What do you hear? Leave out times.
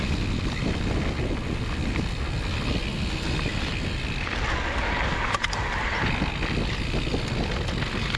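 Riding an electric mountain bike on a dirt trail: wind on the microphone and tyres running over dirt, with a faint motor whine that rises and falls in pitch.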